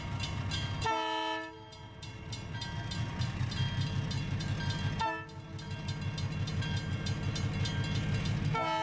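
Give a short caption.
An old diesel locomotive sounds its air horn in a series of blasts for a grade crossing, the last one the longest, over the steady rumble of its diesel engine, which grows louder as the locomotive comes close. The uploader considers this horn bad sounding.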